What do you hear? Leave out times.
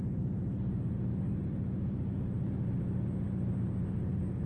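A fishing boat's engine running steadily, heard on board as an even low drone that holds the same level throughout.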